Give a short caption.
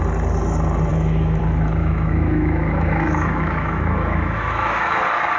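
Helicopter noise.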